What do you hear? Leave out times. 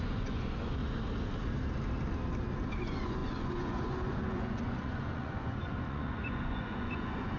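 Riding noise from an early-1970s Peugeot UJ-10 ten-speed bicycle under way: a steady rush and low rumble of wind on the bike-mounted camera's microphone over the sound of the tyres rolling.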